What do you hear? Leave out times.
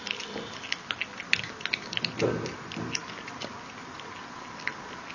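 A cat eating raw minced meat: wet chewing, licking and lip-smacking heard as a string of small, irregular clicks.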